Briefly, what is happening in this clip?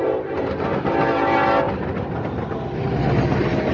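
Norfolk Southern freight train's horn blowing several blasts as it approaches a grade crossing, growing louder.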